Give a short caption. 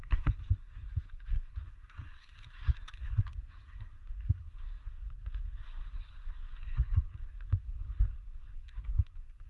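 Skis sliding and scraping over snow, the hiss swelling and fading turn by turn, over a steady low rumble of wind buffeting the helmet camera's microphone, with frequent sharp knocks from bumps.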